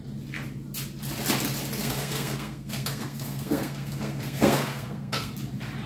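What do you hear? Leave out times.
Kitchen handling noises: rustling and knocking.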